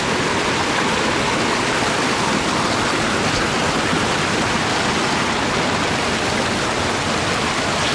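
Mountain river water rushing over rocks at a small waterfall: a steady, unbroken rush of water.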